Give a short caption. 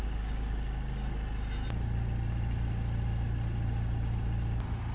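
Sailboat's inboard engine running steadily at low speed, a deep, even hum.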